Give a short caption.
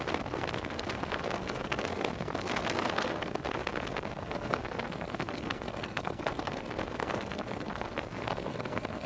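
Wind rushing over the microphone of a motorcycle riding at highway speed, mixed with the bike's steady running noise, swelling and easing now and then.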